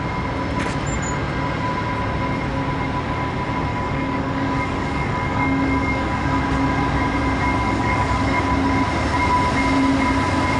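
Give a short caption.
A GE P42DC diesel locomotive hauling a passenger train out of the station, its engine running steadily while the wheels give a thin, steady squeal on the curved track through the switches.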